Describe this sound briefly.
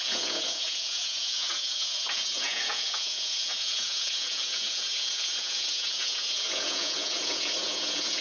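Tap water running steadily into a metal sink and splashing over a chicken carcass as it is rinsed and rubbed by hand, with a few light knocks against the sink.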